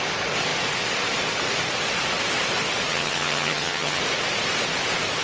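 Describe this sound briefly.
River water rushing over a small stepped stone weir.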